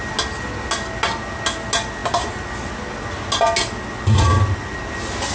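Metal kitchen tongs clicking and clinking against a nonstick frying pan: a run of sharp, short clicks, then a heavier thud about four seconds in. A steady hiss comes up near the end.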